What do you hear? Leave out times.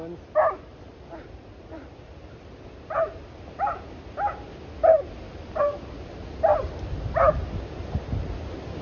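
Husky-type dog whining and yipping in excitement while straining after raccoons.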